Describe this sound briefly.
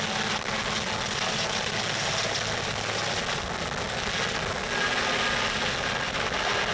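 Aérospatiale Super Puma twin-turbine helicopter lifting off close by and climbing away: loud, steady turbine and rotor noise.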